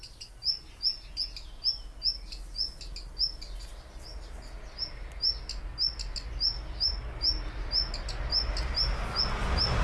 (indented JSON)
{
  "title": "Schönhausen (Elbe), station - walking around",
  "date": "2012-05-19 16:25:00",
  "description": "walking around the abandoned main station of Schönhausen. the station is functional, a regional train stops every 2 hours, but the station building is long closed and in a bad shape. the overall atmosphere ist interesting, high speed ICE trains to and from Berlin passing frequently, in between its quiet and deserted. a black redstart complains about my presence.\n(tech: SD702, DPA4060 binaural)",
  "latitude": "52.59",
  "longitude": "12.04",
  "altitude": "31",
  "timezone": "Europe/Berlin"
}